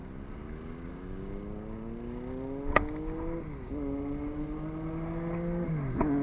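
A motor vehicle's engine accelerating through the gears: its pitch climbs, drops at a shift about three and a half seconds in and again about five and a half seconds in, then holds steady. A single sharp click about two and a half seconds in.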